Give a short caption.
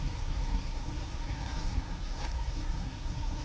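Outboard motor running at speed on a moving fishing boat, with wind and water rushing past the hull.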